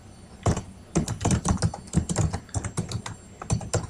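Typing on a computer keyboard: a quick, irregular run of key clicks starting about half a second in.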